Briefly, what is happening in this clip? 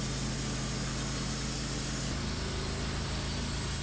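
Wood-Mizer LT15 Wide portable bandsaw mill running, its band blade sawing through a hemlock log.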